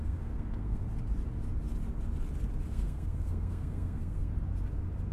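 Paper towel dabbing and rustling against sous vide cooked steaks as they are patted dry, heard as faint soft rustles over a steady low rumble of background machinery.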